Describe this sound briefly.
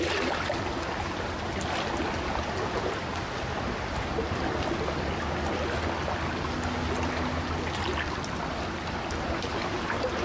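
Water trickling and splashing in a saltwater reef aquarium's circulation, with a faint low hum underneath.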